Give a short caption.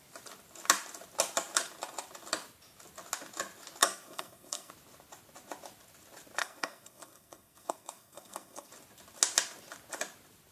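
Gerbil gnawing and shredding a cardboard box: rapid, irregular clicking and crunching of teeth tearing cardboard.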